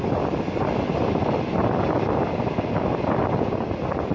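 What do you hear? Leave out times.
Steady rumble of a Pakistan Railways passenger train running at speed, heard from a coach: wheels on the rails and the rush of air past the moving carriage.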